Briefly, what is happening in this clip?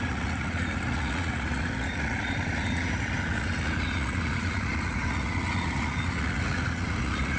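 Motorboat engine running steadily under the rush of water past the hull.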